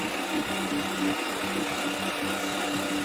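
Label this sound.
diesel engine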